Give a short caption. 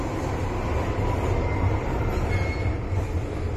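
MTR M-Train electric multiple unit running in a tunnel, with steady wheel-and-rail noise.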